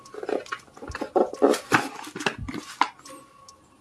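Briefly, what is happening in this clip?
Cardboard mailer box being opened by hand: the tuck flap is pulled free and the lid lifted.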